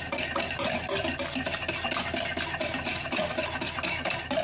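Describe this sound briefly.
Wire whisk beating an egg with sugar in a glass bowl: fast, continuous clinking of the wires against the glass.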